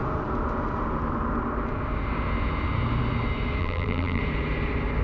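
Steady low drone with many held tones layered together. It neither rises nor falls and has no distinct knocks or hits.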